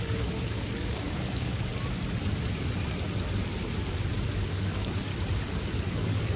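Steady low rumble and hiss of street traffic.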